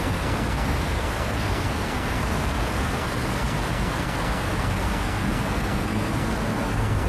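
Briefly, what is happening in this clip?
Steady rush of water from a fountain's row of jets splashing into its basin.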